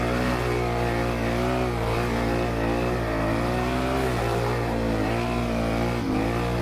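ATV engine running under load, its pitch rising and falling as the throttle is worked.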